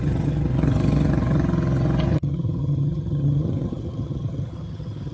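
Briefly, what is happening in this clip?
Motorcycle engine running under load as the bike is ridden off-road, loud and steady.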